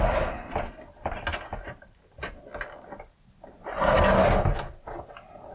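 Clear plastic bag rustling and crinkling around a hard plastic toy spaceship as it is turned over in the hands, with small plastic clicks and taps between. There is a burst at the start and a longer one about three and a half seconds in.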